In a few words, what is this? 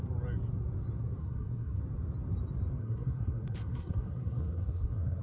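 vehicle interior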